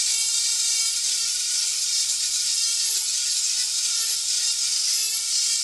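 Dremel 4000 rotary tool running a burr against dry, weathered birch driftwood, grinding off the gray outer layer. It gives a steady high whine over a dense grinding hiss.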